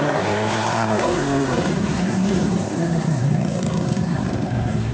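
Large twin-cylinder bagger motorcycles racing close together, their engines rising in pitch under acceleration in the first second, then settling to a lower, wavering note through the corner.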